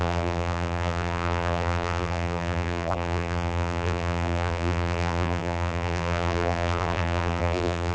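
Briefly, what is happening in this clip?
Steady rushing of a fast-flowing river running high after rain, with a couple of small knocks.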